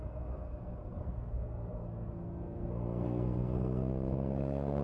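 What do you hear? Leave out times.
BMW R nineT's 1170 cc boxer twin engine and exhaust, heard from the rider's seat while riding.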